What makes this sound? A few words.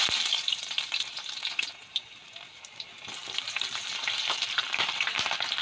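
frying food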